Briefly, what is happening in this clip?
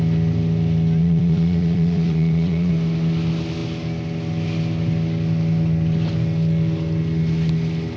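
A passenger boat's engine running steadily under way, a constant drone, with the rush of water and wind over it.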